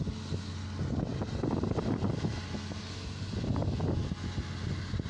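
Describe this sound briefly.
Truck diesel engine running steadily, a low drone.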